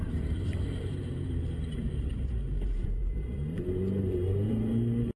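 Car engine and road noise heard from inside the cabin at speed, a heavy low rumble, with the engine revs climbing in the second half. The sound cuts off abruptly near the end.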